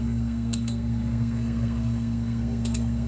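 Computer mouse double-clicking twice, two quick clicks each time and about two seconds apart, over a faint steady low hum.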